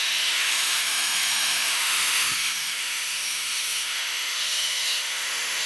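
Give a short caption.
Angle grinder cutting notches into a small steel piece held in a bench vise.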